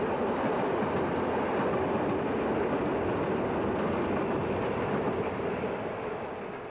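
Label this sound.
rumble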